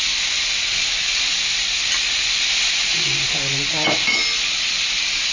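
Sliced pork frying in garlic oil in a metal pan, a steady sizzle. A metal ladle clicks against the pan about one and a half seconds in and twice around three and a half seconds in, as palm sugar is put into the pan.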